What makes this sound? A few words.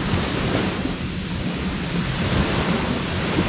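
lake waves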